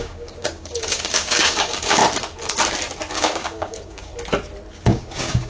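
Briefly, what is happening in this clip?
Sports trading cards and foil-wrapped packs being handled on a table, an uneven run of rustling and crinkling.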